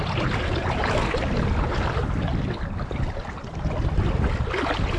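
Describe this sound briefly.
Wind noise on the microphone, with water swishing and splashing around legs wading through a shallow river.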